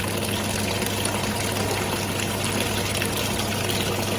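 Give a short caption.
Water pouring into the tub of a Giantex EP23113GB top-loading washing machine as it fills.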